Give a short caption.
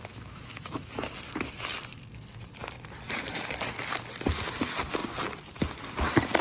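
Bubble wrap and a cardboard box crinkling and rustling as a part is unwrapped by hand, with small knocks mixed in.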